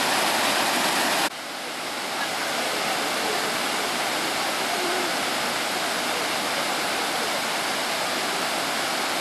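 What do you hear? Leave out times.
Whitewater of the Fukiwari Falls cascades rushing over smooth rock ledges: a dense, steady rush of falling water.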